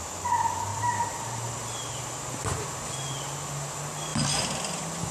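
A sharp knock, then about a second and a half later a louder hit with a brief metallic ring as the basketball strikes the hoop. Birds chirp in the background.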